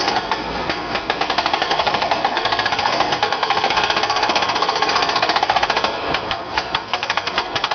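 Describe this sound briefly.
Hydraulic breaker on a Komatsu backhoe loader hammering continuously as it breaks up asphalt.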